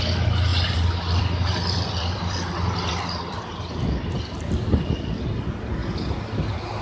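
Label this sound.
military truck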